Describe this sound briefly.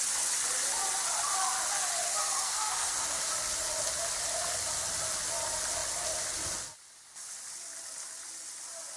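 Garden fountain jet spraying and splashing into a pond: a steady hiss of falling water.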